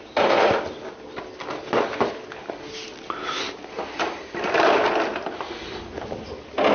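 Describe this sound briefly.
Rat food pellets being dropped by hand onto the wire-mesh lids of rat cages, and the cages being handled.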